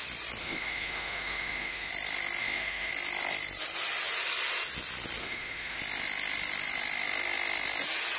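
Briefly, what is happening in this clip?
1800 W electric demolition hammer breaking concrete, a continuous loud hammering with a high whine that comes and goes several times.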